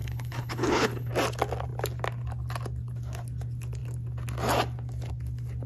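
Silver metal zipper on a cosmetic pouch being pulled open in a few short strokes, with a longer stroke about four and a half seconds in. A low steady hum runs underneath.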